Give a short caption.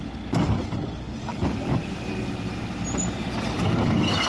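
Refuse lorry's diesel engine running steadily while the rear bin lifter tips wheelie bins of mixed recycling into the hopper: repeated rushes of recyclables clattering in, with a few sharp bangs of bins knocking against the lift.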